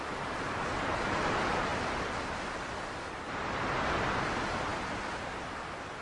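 Sea waves washing in: two swells of surf, the first peaking a little under one and a half seconds in and the second about three and a half seconds in, each rising and then fading.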